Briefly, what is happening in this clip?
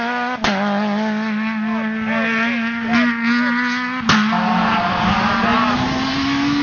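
Rally car engines at full throttle, several cars in turn, each engine note climbing and dropping with gear changes and lifts for corners. Renault Clio and Citroën C2 rally cars.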